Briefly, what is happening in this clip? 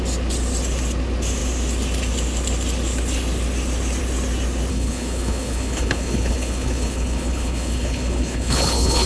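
Steam cleaner jetting steam onto a truck cab floor, a steady hiss over a deep hum.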